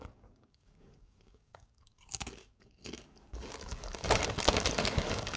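Crunchy potato chips (Lorenz Crunchips) being chewed. After a mostly quiet start with a few small clicks, a dense crackling crunch sets in about three and a half seconds in.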